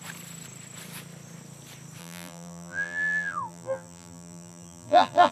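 Beagles baying while running a rabbit: four short, high yelping barks in quick succession near the end. About halfway through, a single drawn-out high note falls away at its end.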